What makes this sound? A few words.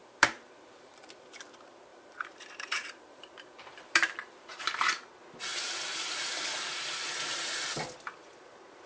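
water tap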